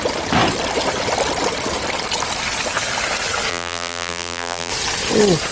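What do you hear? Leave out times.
Hot oil in a turkey fryer pot bubbling hard around a whole turkey, a steady, loud sizzling hiss as the bird is lifted out on its hook.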